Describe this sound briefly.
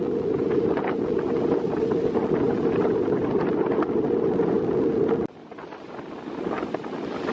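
Wind buffeting the microphone in a loud low rumble, over the wash and splash of rough sea surf breaking against shore rocks.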